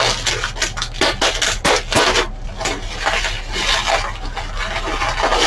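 Hands rummaging through and handling packaged groceries in a box: packaging rustles and crinkles, with several sharp clicks and knocks about one to two seconds in.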